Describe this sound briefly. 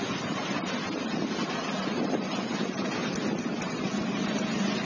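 Steady rush of wind on the microphone from a moving vehicle, with engine and road noise underneath.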